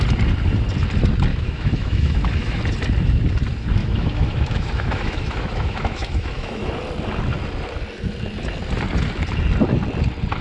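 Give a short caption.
Wind buffeting the microphone and tyres rumbling over a rough mountain trail as a Specialized Turbo Levo electric mountain bike rides along, with frequent clicks and rattles from the bike.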